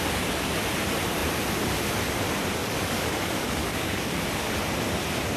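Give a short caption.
Fast mountain river running over rocks in white-water rapids: a steady, loud rush of water.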